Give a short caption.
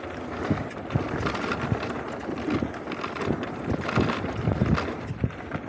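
Electric mountain bike riding fast down a rough gravel trail: tyres rattling over loose stones and the bike clattering over bumps, with wind buffeting the microphone.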